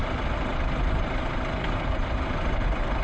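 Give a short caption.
Peugeot 307 hatchback idling.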